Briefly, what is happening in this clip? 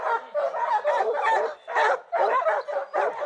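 A pack of bear hounds barking and baying continuously, many voices overlapping, as they bay on a bear.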